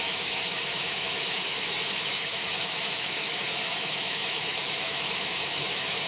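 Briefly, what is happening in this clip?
Sawmill band saw running steadily as it rips lengthwise through a wet teak log. It makes a continuous, even hiss that does not change.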